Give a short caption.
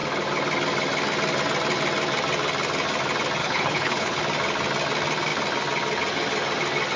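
An engine running steadily at an even speed.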